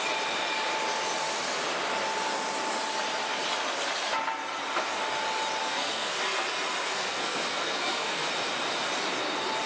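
Hydraulic stone splitting machine running with a steady loud hiss, while its blade is lowered onto and raised off stone blocks. A high steady whine comes and goes, dropping out for a while in the middle, and there are a couple of faint knocks about halfway through.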